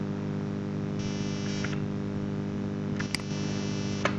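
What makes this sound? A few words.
computer mouse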